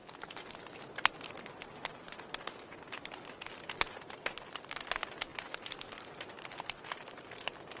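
Wood fire crackling: irregular sharp pops and snaps over a faint steady hiss, the loudest pop about a second in.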